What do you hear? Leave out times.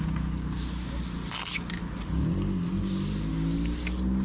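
Aerosol spray-paint can hissing in many short strokes as outline lines are sprayed onto a rough wall, over a continuous low rumble whose pitch wavers up and down.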